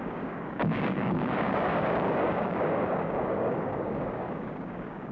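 Two large explosions, one about half a second in and one near the end, each a sudden blast trailing off into a long rumble, over a steady background rumble.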